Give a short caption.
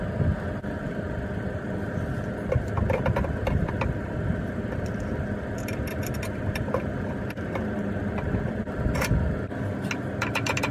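Several short clusters of metallic clinks and rattles from tools and alternator hardware being handled, over a steady mechanical hum with several held tones.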